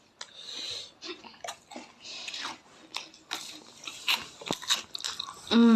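People chewing and crunching cheese balls, with many small, scattered crunches. A brief voice sound comes just before the end.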